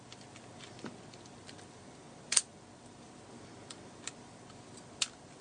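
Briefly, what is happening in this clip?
A few scattered sharp clicks and taps of clear acrylic pieces knocking together as they are handled and slotted into place.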